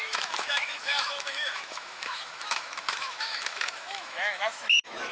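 Distant voices of players and coaches calling across a football field, with scattered sharp knocks of pads and helmets colliding as a play runs from the snap. A brief high whistle sounds just before the sound cuts off near the end.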